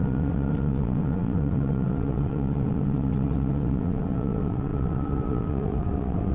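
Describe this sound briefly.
MAN NÜ 280 (Lion's City A20) city bus running under way: the diesel engine's steady drone with a thin whine from the ZF automatic gearbox.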